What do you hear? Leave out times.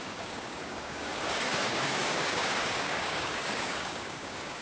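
Waves washing in.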